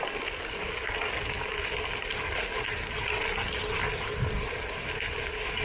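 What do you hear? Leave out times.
Gravel-bike tyres rolling over a gravel road, with a continuous crunch and many small clicks of stones, over a steady hum and wind rumble on the microphone.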